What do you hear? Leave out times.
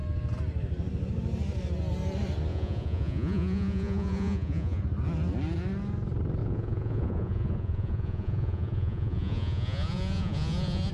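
Mini dirt bike engines running and revving, rising and falling in pitch as they are throttled.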